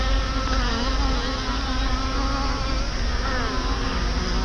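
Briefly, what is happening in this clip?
Several native black honeybees (Apis mellifera mellifera) buzzing in flight, their pitches wavering and overlapping as they come and go. They are bees out on winter cleansing flights.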